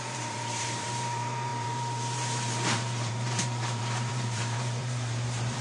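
Steady low machine hum from running equipment, with a faint steady high tone and a few light knocks.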